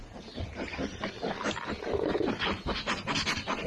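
Sheep eating hand-fed vegetable scraps: irregular crunching and rustling, busier in the second half.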